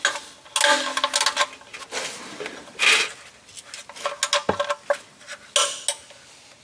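Click-type torque wrench ratcheting in irregular metallic clicks as it tightens an oil pan drain plug, ending near the end with a sharp click as the wrench breaks over at the set 22 foot-pounds.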